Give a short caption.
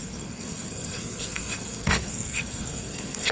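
Insects keep up a steady high-pitched drone throughout.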